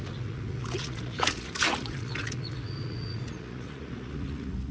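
Steady low hum of a fishing boat's motor, with a few short splashes of water between about one and two and a half seconds in.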